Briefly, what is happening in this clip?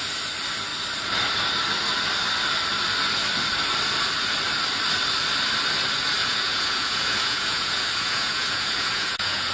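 Band saw resawing a teak plank lengthwise: the steady, bright rushing noise of the running blade cutting through the wood.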